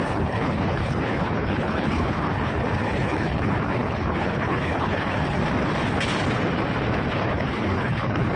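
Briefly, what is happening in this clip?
Kaifiyat Superfast Express passenger coach running at speed: a loud, steady rush of wind over the microphone mixed with wheels running on the rails, with a few sharp clacks from the track.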